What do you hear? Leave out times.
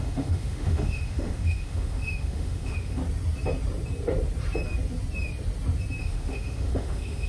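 Heritage-railway passenger train running along the track.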